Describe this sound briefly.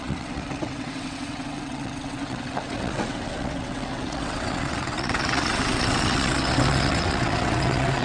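Diesel engine of a heavily loaded truck running steadily at low revs as it crawls through deep mud.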